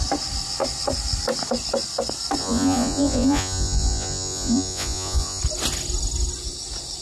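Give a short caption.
Field insects chirring steadily in a high register.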